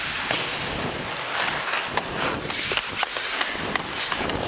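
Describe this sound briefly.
Ice hockey play: skate blades scraping and carving on the ice under a steady hiss, with frequent sharp clacks of sticks and puck and occasional thuds.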